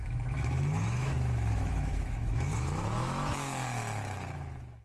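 1968 Oldsmobile 442's 400 cubic-inch V8 running and being revved, its pitch rising and falling once about three seconds in. The sound cuts off abruptly near the end.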